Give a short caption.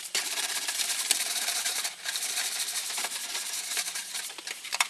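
Scattered knocks and clicks.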